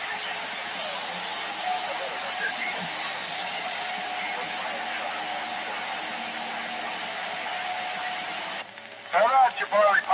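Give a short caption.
Static hiss from a Ranger 2995 CB base station receiving AM on channel 17 (27.165 MHz), with faint distant signals and steady whistling tones buried in the noise.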